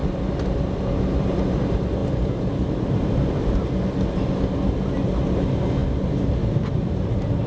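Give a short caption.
Steady hum and rumble of an Embraer 190's turbofan engines at low taxi power, heard inside the passenger cabin as the jet rolls along the taxiway, with a few faint clicks.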